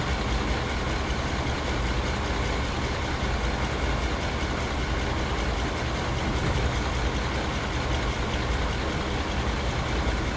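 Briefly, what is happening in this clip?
Diesel shunt truck (terminal tractor) reversing with a baggage trailer.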